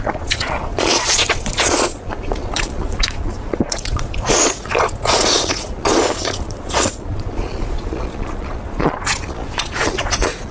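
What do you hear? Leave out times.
Close-miked eating: a woman biting meat off big beef ribs and chewing it, in irregular short mouth and chewing sounds, over a steady low hum.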